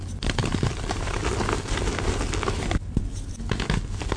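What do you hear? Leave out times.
Reformed gym chalk blocks, tinted gray with charcoal, squeezed and crushed in bare hands: dry crunching and crumbling with sharp cracks as pieces snap, broken by a few short silent gaps.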